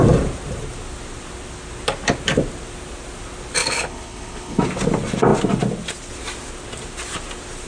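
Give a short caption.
Scattered clicks and light knocks as metal tooling and a plastic block are handled on a small arbor press while a leather stamp is fitted into the ram.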